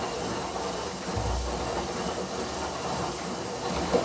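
Gorenje SensoCare front-loading washing machine turning its drum in a wash, laundry and water sloshing over a steady mechanical rumble, with a low thump about one and a half seconds in and a short sharp knock near the end. The owner finds the noise weird and takes it for a problem with the machine.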